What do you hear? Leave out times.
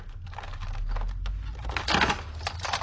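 Plastic connectors and clips of the Lexus LS460 engine wiring harness clicking and rattling as they are handled and pried loose with a screwdriver: a quick run of small clicks.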